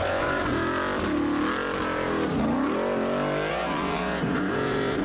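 Unlimited-class Formula Offroad buggy's engine revving hard as it climbs a steep dirt bank with its wheels spinning and throwing dirt. The pitch swings up and down several times and drops away near the end as the buggy tips over.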